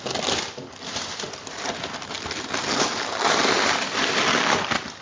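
Parchment (baking) paper crinkling as a sheet is pulled off its boxed roll and handled, with irregular rustles, loudest a little past halfway.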